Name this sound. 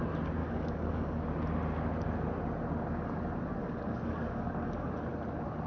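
engine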